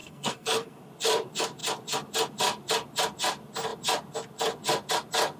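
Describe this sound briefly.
Screwdriver driving the gas furnace's flame-sensor mounting screw back in, with a short click on each quick turning stroke.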